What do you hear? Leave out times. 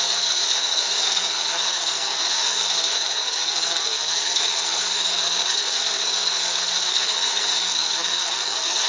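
LEGO Technic gear mechanism steadily whirring as it spins a LEGO Power Functions M motor used as a dynamo to generate current for the lights. The whir carries a high steady whine and a low hum that wavers.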